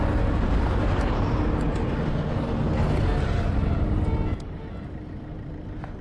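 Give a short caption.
Motorcycle engine and wind noise while riding in traffic.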